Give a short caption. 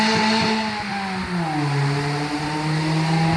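Motorcycle engines passing one after another, their revs rising and falling as they shift gears through the bends.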